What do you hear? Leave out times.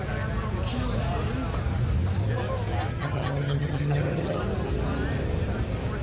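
A steady low rumble of vehicle engines under background crowd chatter.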